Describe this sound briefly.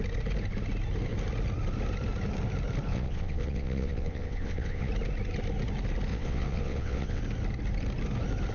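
Traxxas Stampede RC truck driving over loose gravel, its motor and tyres on the stones heard loud and close from a camera mounted on the truck.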